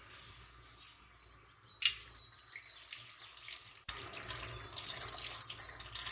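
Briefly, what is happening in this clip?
Water running and splashing, like a kitchen tap into a sink.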